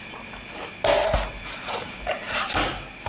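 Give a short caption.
Hands kneading dough in a plastic basin: irregular soft thumps and knocks as the dough is pressed and worked.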